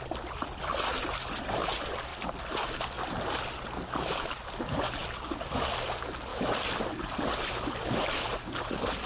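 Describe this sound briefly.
Flood-swollen river water rushing and splashing with constant irregular splashes.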